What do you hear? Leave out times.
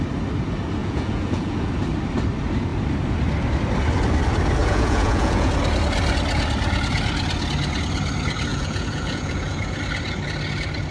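Railway coaches rolling past steadily, wheels clattering over the rails.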